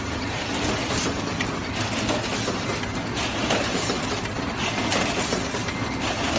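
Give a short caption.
Automatic rotary pouch-filling and sealing machine running.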